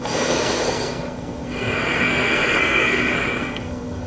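A woman's two audible breaths, close to the microphone: a short one, then a longer one of about two seconds.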